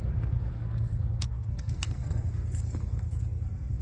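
Handling noise from an action camera being turned and fitted to its mount: a few sharp clicks and metallic rattles over a steady low rumble.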